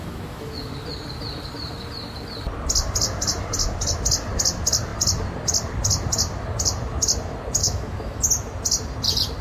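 Male russet sparrow chirping over and over, short loud chirps at about two to three a second, starting about two and a half seconds in. Before that, faint quick high notes of another bird sound over shallow running water.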